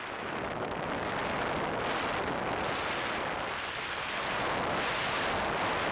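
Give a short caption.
Continuous loud wind rush over the microphone of an action camera on a flying FPV model plane, swelling and easing several times as the airflow changes.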